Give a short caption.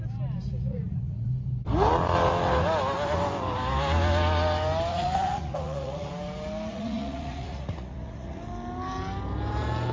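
Car engine accelerating hard through the gears.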